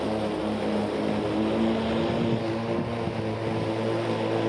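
Cordless battery lawn mowers running and cutting grass, a steady electric motor and blade whir. The pitch shifts about two seconds in as a different mower, the Stiga Combi 336E giving way to the Mountfield Electress 38 Li, takes over.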